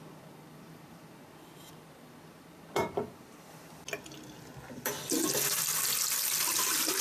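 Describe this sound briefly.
Several sharp clinks and knocks.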